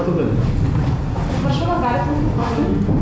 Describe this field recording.
a noisy crowd in the museum of Raudondvaris castle tower